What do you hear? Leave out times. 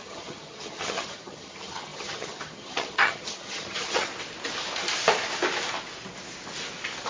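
Sheets of paper being handled and turned over on a table: a string of short rustles and small knocks.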